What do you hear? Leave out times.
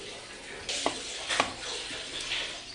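A spatula stirring thick curry in a nonstick pan.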